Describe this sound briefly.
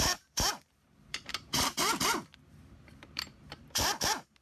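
Cordless impact driver working out the cylinder head bolts of a Briggs & Stratton 4.5 hp vertical-shaft engine.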